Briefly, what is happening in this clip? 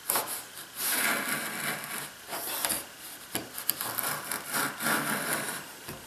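Hand router plane's blade shaving plywood in repeated scraping strokes along a stopped dado, with sharp knocks between strokes as the plane is moved and repositioned.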